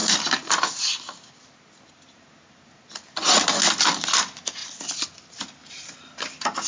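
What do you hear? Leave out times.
Sliding paper trimmer cutting cardstock.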